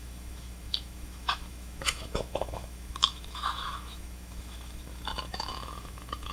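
Thick pages of a large Taschen art book being turned by hand: a run of faint paper crackles, then soft rustling as the page is swung over and settles.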